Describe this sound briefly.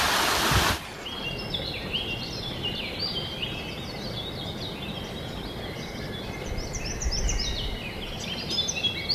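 Several songbirds singing and chirping over one another in quick, overlapping phrases.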